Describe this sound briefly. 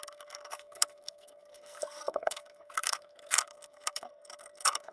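Irregular clicks, taps and scrapes of hand work on a metal window-screen frame on a wooden workbench: a spline roller pressing the spline and new screen mesh into the frame's channel, with a few longer rubbing passes along the edge.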